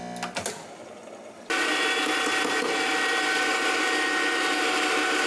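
An espresso machine's pump hums and cuts off with a few clicks. About two seconds in, a Breville Smart Grinder Pro electric burr grinder starts and runs steadily, grinding a dose of coffee beans.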